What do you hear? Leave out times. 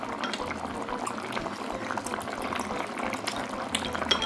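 Braised beef short ribs (galbi-jjim) with glass noodles bubbling steadily in a pan on an electric multi-grill, a continuous crackly simmer.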